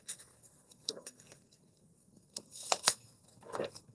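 Paper pages of a thin picture book rustling as the page is turned, with a few short crisp snaps; the loudest pair comes about three seconds in.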